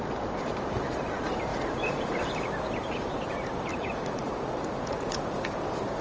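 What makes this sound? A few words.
fish trap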